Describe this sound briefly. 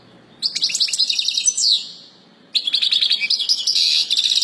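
European goldfinch singing.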